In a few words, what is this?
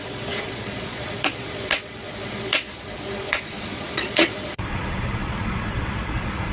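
kitchen utensils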